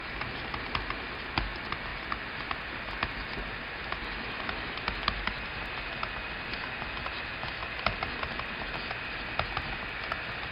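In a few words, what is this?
stylus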